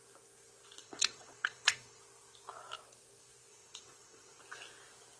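Close-miked chewing of soft ripe banana: quiet, scattered wet mouth clicks and smacks, with a few sharper ones between about one and two seconds in.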